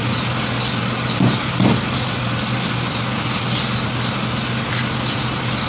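Two sharp knocks about half a second apart, about a second in, from hand tools being handled on a workbench, over a steady low hum.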